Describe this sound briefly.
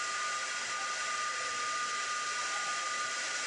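Air-powered train whistle on a children's wooden play train blowing without a break, its switch stuck on: a loud steady hiss of rushing air with a held chord of whistle tones that never changes pitch.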